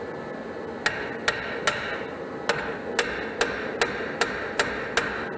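A hammer striking a rear brake drum, about ten sharp ringing blows roughly two or three a second, starting about a second in, to free the drum from a rear brake that is dragging. A steady hum runs underneath.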